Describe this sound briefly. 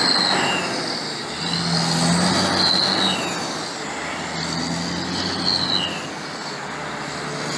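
Caterpillar 3406 inline-six turbo diesel in a Peterbilt 379 semi, heard over steady road traffic.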